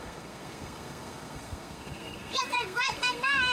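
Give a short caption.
Children playing outdoors, with high-pitched shouts and squeals in two bursts.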